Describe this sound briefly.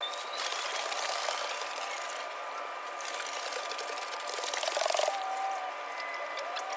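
Pool water splashing and sloshing as a swimmer moves and turns at the wall.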